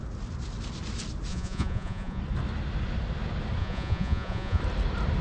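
Steady low rumble with a few faint ticks; near the end a crow starts cawing, the first harsh caw of a series.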